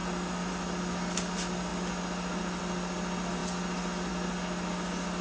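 A steady low hum over a faint hiss, with a couple of faint ticks.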